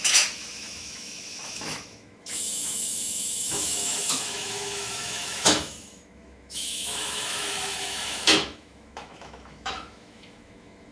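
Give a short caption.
Homemade pneumatic can filler running through two fill cycles.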